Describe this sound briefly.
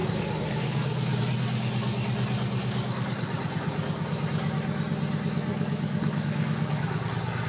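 Land Rover Discovery's Rover V8 running with no exhaust, straight out of the headers: a loud, raw, steady idle.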